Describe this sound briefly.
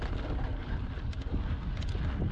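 Mountain bike rolling fast over a dirt forest trail: wind buffeting the microphone, with the tyres on dirt and the bike rattling over bumps in many short knocks.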